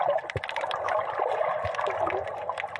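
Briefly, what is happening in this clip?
Muffled water sloshing and gurgling, heard underwater through a camera's dive housing, with many small scattered clicks.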